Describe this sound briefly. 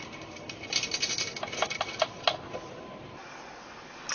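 Small metal screws and fittings clicking, clinking and scraping against a metal frying pan as they are handled and fitted into holes in its base. These come as irregular clicks and short rattles.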